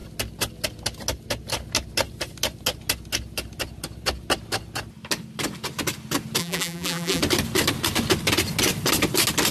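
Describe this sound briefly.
Hand digging tools chopping and scraping into dry clay soil, a rapid run of knocks and clatters of loosened clods.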